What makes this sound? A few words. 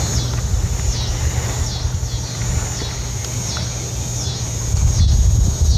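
insects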